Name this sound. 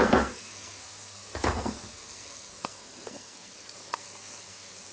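frying mushrooms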